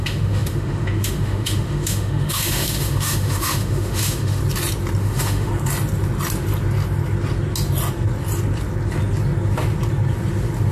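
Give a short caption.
Close-up chewing: loud, irregular crunches of a raw carrot stick and of fried shrimp eaten with the shells on, over a steady low hum.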